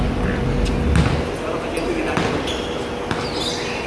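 A basketball bouncing on a hard outdoor court: one loud bounce about a second in, then a few fainter knocks.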